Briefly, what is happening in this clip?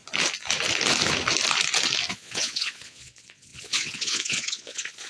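Plastic detergent bag crinkling and rustling, and powdered laundry detergent pouring with a hiss through a plastic funnel into a bottle.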